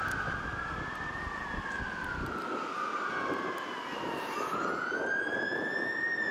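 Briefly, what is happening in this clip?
Fire engine sirens on an emergency run.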